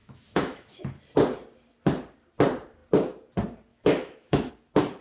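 Sticks striking hand-held training pads in a steady series of sharp smacks, about two a second, each with a short ring in the room.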